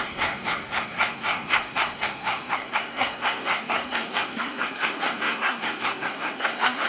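Zimo DCC sound decoder in an H0 Fleischmann BR 38.10 (Prussian P8) steam locomotive model, playing steady steam exhaust chuffs at about four beats a second through the model's small speaker.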